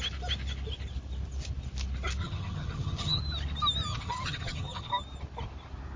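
Australian cattle dog whimpering in short, high-pitched whines, several in a row, while scratching and digging at sand with his paws. The whining comes from frustration at a buried rock he cannot dig out.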